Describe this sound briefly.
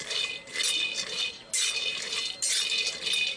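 Steel spatula scraping and clinking against a steel kadhai as peanuts are stirred while dry-roasting over a wood fire.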